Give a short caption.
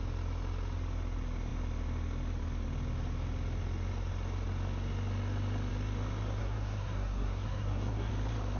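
Engine of an off-road vehicle running steadily with a strong low drone.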